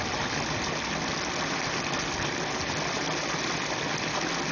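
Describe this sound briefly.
Water gushing from an outfall and churning into a canal in a steady rushing noise, its surface white with foam.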